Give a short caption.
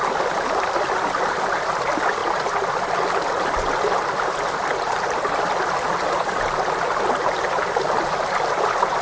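River water flowing over rocks: a steady, even rushing with no change in level.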